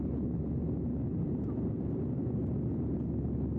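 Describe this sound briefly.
Airbus A320 passenger-cabin noise during the climb after takeoff: the engines and the air rushing past the fuselage make a loud, steady, low-pitched noise.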